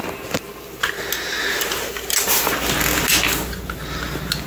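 Scattered light clicks and taps of handling a retractable box cutter and a cardboard box, the sharpest about three seconds in and a quick run of clicks near the end.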